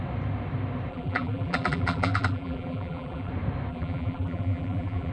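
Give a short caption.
Plastic measuring spoon tapped against the rim of a ceramic bowl to knock off cornstarch: one tap.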